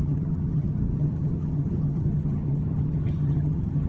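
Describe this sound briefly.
Steady low rumble of an Airbus A330-300 taxiing, heard inside the cabin: its engines running at taxi power and its wheels rolling on the taxiway.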